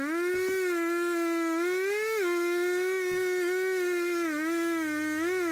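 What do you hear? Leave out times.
Muffler-modded Stihl two-stroke chainsaw cutting through a log, running at a high steady pitch that sags and recovers several times as the chain bites into the wood.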